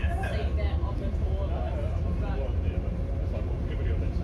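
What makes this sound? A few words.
boat engine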